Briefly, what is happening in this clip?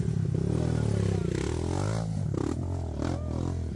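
Enduro dirt bike engine idling with a rapid steady chug.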